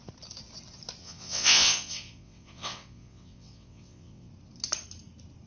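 Yellow cloth bag being handled and emptied, with small plastic bottles and toiletries clattering onto a tiled floor: one loud spill about one and a half seconds in, then a few lighter knocks and rustles.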